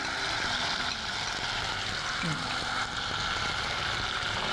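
Marinated chicken pieces sizzling in hot oil with whole spices in a pot, just tipped in to sauté: a steady frying hiss.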